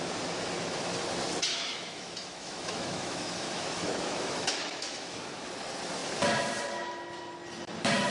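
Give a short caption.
Steady loud running of a cross wedge rolling mill working a red-hot billet.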